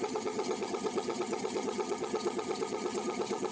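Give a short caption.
Late-1930s McCormick-Deering single-cylinder milker vacuum pump, belt-driven by a half-horsepower Wagner electric motor, running steadily with an even, rapid beat of piston strokes.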